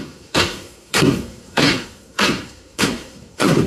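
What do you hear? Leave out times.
Wooden pestle pounding palm fruits in a mortar to free the palm oil.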